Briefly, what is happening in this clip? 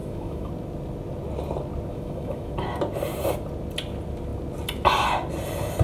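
A person eating cup noodles: mouth and eating noises with short breathy bursts.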